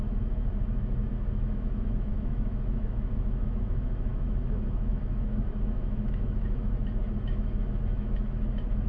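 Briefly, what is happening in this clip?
Truck engine idling steadily, heard from inside the cab.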